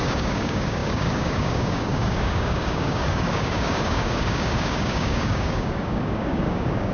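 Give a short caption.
Ocean surf breaking and washing up a sandy beach, a steady rush of noise.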